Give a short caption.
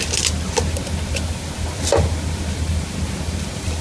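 Hollow plastic treat ball clicking and knocking on gravel as a tenrec noses it along, with scattered sharp clicks.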